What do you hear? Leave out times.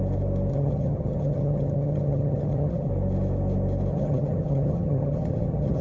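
Stick (arc) welding on steel: a steady low hum from the welding machine under the arc's crackle as a bead is laid.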